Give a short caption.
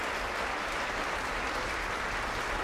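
Audience applauding steadily and continuously.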